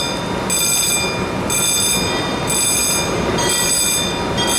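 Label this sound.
crossing bell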